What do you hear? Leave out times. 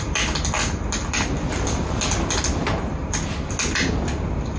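Crackling fire sounds playing from a fireplace video on a tablet.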